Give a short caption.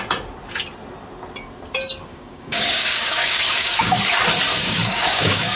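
Kitchen tap water running into a stainless steel sink to rinse blanched greens, with a few sharp metal clinks.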